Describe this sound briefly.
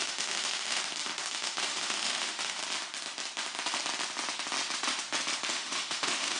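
A long string of firecrackers going off in a dense, rapid crackle.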